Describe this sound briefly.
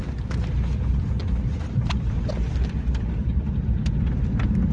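Inside a car driving over a rough, unpaved road: steady low engine and tyre rumble, with scattered short knocks and rattles from the bumps.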